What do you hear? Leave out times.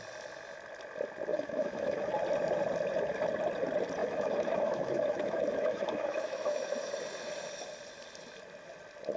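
A scuba diver's regulator breathing underwater: long rushing, gurgling streams of exhaled bubbles, broken by a few short hissing inhalations.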